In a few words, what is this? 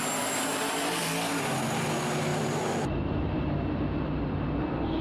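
race car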